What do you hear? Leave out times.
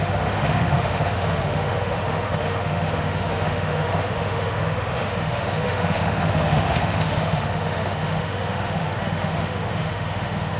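Kummucit KM840/14 PRO ride-on meadow mower running steadily as it cuts through tall grass, its engine note even throughout.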